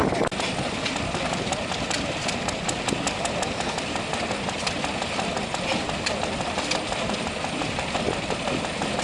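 Small vintage stationary engine running steadily, with a stream of water from the pump it drives splashing into a metal tank. A brief louder sound comes right at the start.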